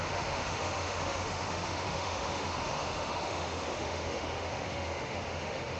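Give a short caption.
Diesel engine of a coach bus idling steadily close by.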